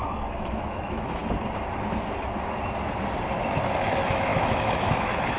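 Model railway train running past on the track: a steady rumble of the locomotive's motor and the wheels on the rails, growing a little louder as the locomotive passes close by about three and a half seconds in.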